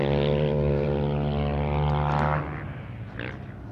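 Distant motocross bike engine held at steady revs on one pitch, fading slightly and stopping about two and a half seconds in.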